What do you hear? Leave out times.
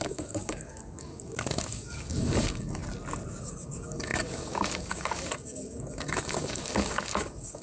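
Chunks of dry mud crumbling and being crushed by hand over a basin of water: irregular crackles and crunches, with bits and powder falling into the water.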